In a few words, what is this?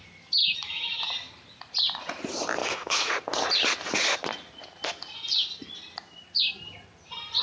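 animal calls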